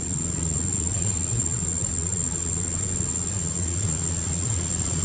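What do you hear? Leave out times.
Steady low rumble of an engine running, with a thin, steady high-pitched whine above it.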